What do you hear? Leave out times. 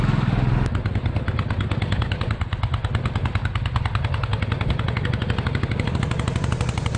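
Royal Enfield Bullet's single-cylinder engine running at low road speed, a rapid even thudding beat, heard from the rider's seat on a rough gravel road.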